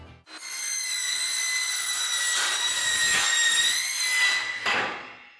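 Cordless Milwaukee Fuel metal-cutting circular saw spinning up and cutting through a steel drywall stud profile: a high steady whine over a rasping cut, starting about half a second in and winding down to a stop about five seconds in.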